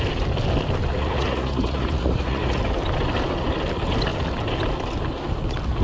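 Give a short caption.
Wind rushing over a GoPro microphone on a fast mountain-bike descent, mixed with the bike's tyres and frame rattling over rough dirt trail, and a few sharper knocks from the terrain.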